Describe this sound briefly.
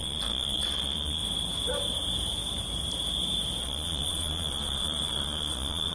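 A steady chorus of crickets at night, a continuous high-pitched trill that never breaks, over a faint low background hum.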